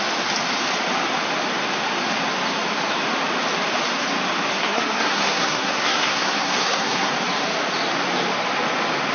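Steady rushing hiss with no distinct calls, knocks or other events.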